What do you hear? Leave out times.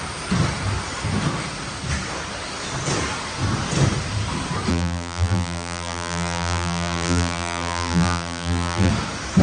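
Radio-controlled 2WD electric buggies racing on a turf track: a continuous mix of motor and tyre noise with frequent short knocks and clatters as the cars land jumps and bump the track edges.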